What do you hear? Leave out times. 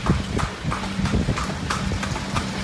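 A carriage horse's hooves clip-clopping at a steady walk on a paved street. A steady low hum runs under much of it.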